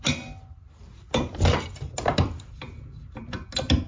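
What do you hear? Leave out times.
Irregular sharp clicks and clacks of metal parts and tools being handled on a workbench, some ringing briefly.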